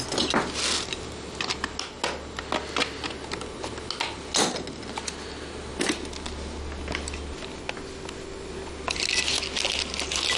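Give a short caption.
Sharp clicks and light taps of a small wooden box being handled and worked open on a lap.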